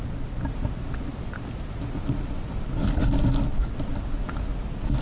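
A cat rubbing against a trail camera, its fur brushing the casing right at the microphone: irregular scratchy rustles and soft knocks, loudest about three seconds in and again near the end.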